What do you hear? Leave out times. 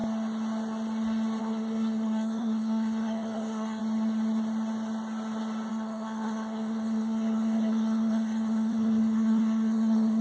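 Small handheld electric orbital sander running with a steady hum while sanding a ceiling.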